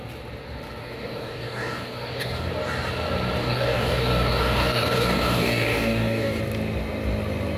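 A motor vehicle's engine passing by on the street, growing louder to a peak about four and a half to five and a half seconds in and then fading; a crow caws briefly a couple of times.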